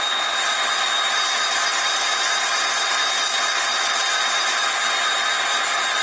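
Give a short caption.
HO-scale model freight train running past on its track.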